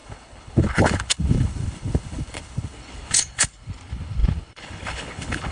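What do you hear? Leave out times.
A 9 mm semi-automatic pistol being handled: soft metallic clicks and rattles.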